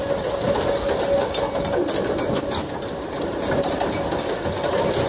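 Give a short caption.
Continuous fast metallic rattling and clattering of a bull-drawn iron racing frame with spoked wheels, dragged around a dirt track by a pair of racing bulls, with a steady hum underneath.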